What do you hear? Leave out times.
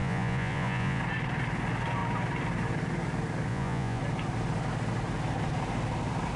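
Distant city noise of Norilsk on an old reel-to-reel tape.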